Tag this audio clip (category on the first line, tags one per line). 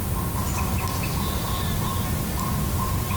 Soundscapes > Nature
silent
field-recording
birds
calm
forest